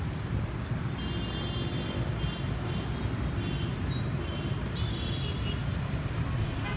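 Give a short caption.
Dense street traffic, mostly motorbikes and scooters with cars, giving a steady engine and tyre rumble.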